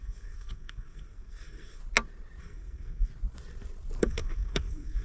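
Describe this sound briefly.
Long-handled shovel digging into dry, stony soil.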